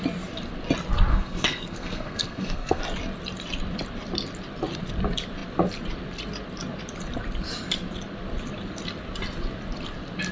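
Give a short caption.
Close-up wet eating sounds: scattered small clicks and squishes from fingers mixing rice and chicken on a plate and from chewing, with a couple of soft thumps.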